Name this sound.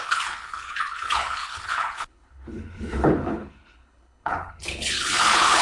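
pouring water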